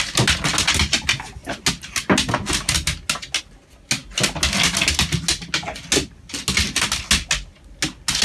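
A dog's claws clicking and tapping on a hard vinyl floor in quick, irregular runs as it moves about hunting for treats, with sniffing along the floor.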